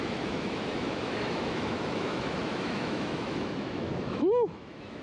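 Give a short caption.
Ocean surf washing steadily onto the beach.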